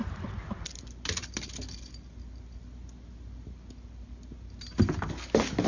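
Light clicks and knocks from a kitten playing among cardboard boxes, with a cluster of louder knocks near the end as a box is knocked over.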